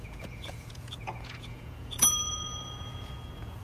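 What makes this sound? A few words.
bell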